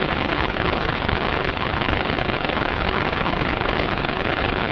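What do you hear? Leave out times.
Steady, even hiss of static from an analog FPV video link's audio channel, unchanging throughout.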